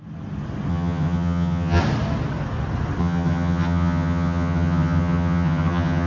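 Steady low rumble of vehicle noise, with a short swish about one and a half seconds in and a sharp click about three and a half seconds in.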